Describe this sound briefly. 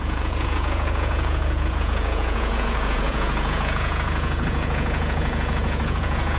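Diesel engine of a small wheel loader running steadily, heard from the operator's seat.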